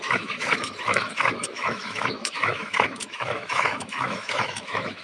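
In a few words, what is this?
milk squirting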